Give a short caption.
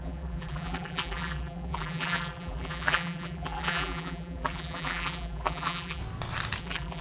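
A knife blade scraping and shaving a cuttlefish bone into chalky flakes over a plastic bowl: irregular dry scratching strokes, some in quick runs.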